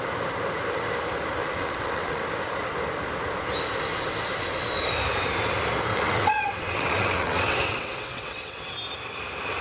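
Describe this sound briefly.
A pair of coupled DD51 diesel-hydraulic locomotives, each with twin V12 diesel engines, running with a steady engine drone while shunting slowly through a freight yard.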